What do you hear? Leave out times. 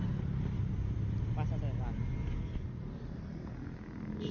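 Street traffic passing close by.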